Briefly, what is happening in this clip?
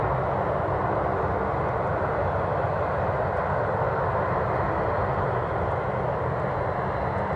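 Boeing 747-400's four jet engines running at taxi power, heard across the airfield as a steady, even rush of engine noise with no change in pitch.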